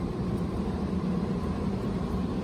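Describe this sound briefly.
Steady low roar of a paint spray booth's air system.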